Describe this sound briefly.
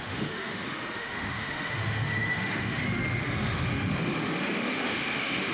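Boeing 757-200F freighter's twin turbofan engines spooling up to takeoff thrust.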